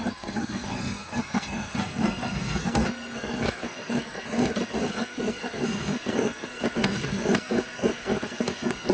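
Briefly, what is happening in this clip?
National electric hand mixer running at speed, its twin wire beaters whipping egg whites into meringue in a stainless steel bowl: a steady motor hum with a rapid, irregular clatter of the beaters in the bowl.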